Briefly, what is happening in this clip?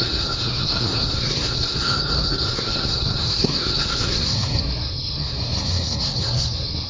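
Cloth rag rubbing oil over a Griswold cast iron skillet, applying a thin oil coat between seasoning rounds in uneven wiping strokes, with brief pauses as the pan is turned.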